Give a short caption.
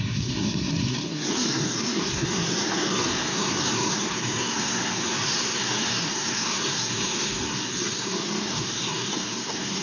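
Diced potatoes frying in coconut oil in a pot, sizzling steadily as a spatula stirs them.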